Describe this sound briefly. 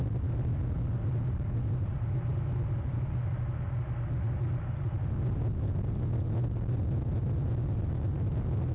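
Loud, steady low rumble of rain and wind noise on an outdoor nest camera's microphone.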